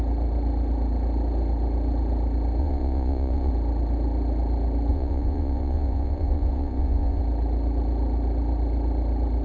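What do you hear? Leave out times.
Scooter engine idling at a standstill.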